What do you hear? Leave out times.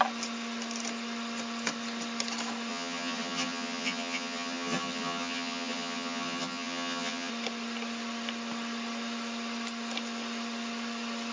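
A steady hum runs throughout, with scattered light clicks and clinks of a screwdriver, a wrench and loose screws against the metal parts of an antique paper cutter being taken apart.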